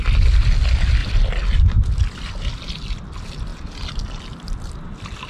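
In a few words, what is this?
pouring water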